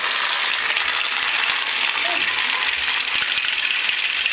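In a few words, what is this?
marble run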